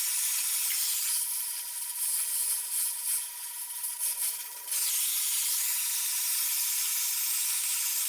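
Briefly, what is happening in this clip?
Oxy-fuel torch flame hissing while brazing a cracked cast iron lathe tailstock, the hiss louder in long stretches and dropping back in between as the flame is worked on and off the part. A few sharp clicks.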